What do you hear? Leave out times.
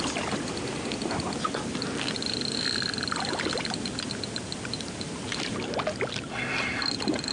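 Lakeside ambience: faint lapping water with light clicks and rustles of fishing tackle being handled.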